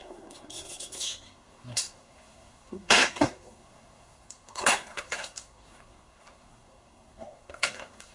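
Hand-tool and small-part clinks from work on a VFR400R carburetor: a screwdriver and small metal and plastic carburetor parts knocking against each other and a stainless-steel tray in a handful of separate sharp clicks and clatters.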